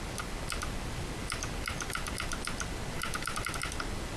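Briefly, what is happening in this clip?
Computer keyboard arrow keys tapped repeatedly, giving faint, sharp clicks.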